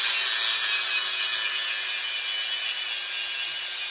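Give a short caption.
Angle grinder grinding the paint off a steel propane tank down to bare metal, to make a good ground for a plasma cutter.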